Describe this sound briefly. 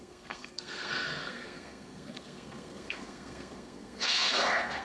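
A man's short, forceful breaths and exhales as he strains through bodybuilding poses.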